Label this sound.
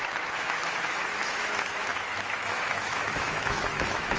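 applause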